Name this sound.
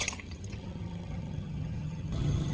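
car tyre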